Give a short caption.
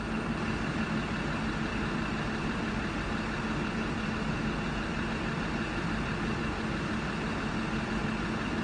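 Heritage diesel rail motor standing at the platform with its engine idling, a steady drone with a constant low hum.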